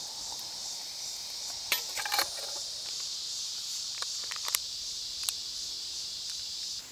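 Insects chirring steadily, with a few light metal clinks and knocks as a steel canteen cup and an alcohol stove's cap are handled and a drink is stirred with a spoon. The loudest clinks come in a quick cluster a little over one and a half seconds in, then single ones follow. The insect sound cuts off suddenly near the end.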